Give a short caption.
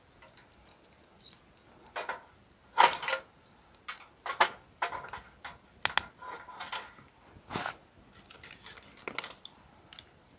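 Scattered light clicks and snaps of small dry sticks being handled and fed into a burning wood hobo stove.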